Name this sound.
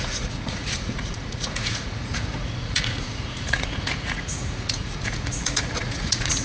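wrench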